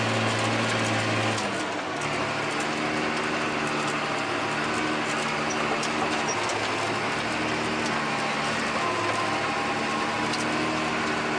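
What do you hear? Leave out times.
John Deere 8100 tractor's six-cylinder diesel engine running steadily while pulling a disk ripper, heard from inside the cab.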